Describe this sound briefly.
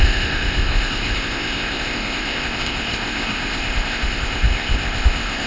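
Steady babble of a small, shallow mountain stream flowing over rocks.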